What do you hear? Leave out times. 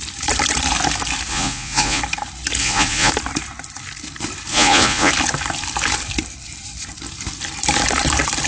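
Grey dirt blocks crumbling in the hands and dropping into a bucket of water.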